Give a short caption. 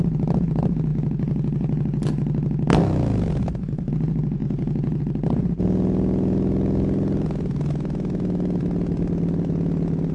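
Sport motorcycle engine heard from the rider's seat.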